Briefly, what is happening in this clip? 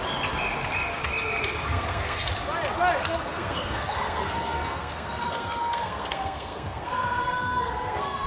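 Sports-hall ambience.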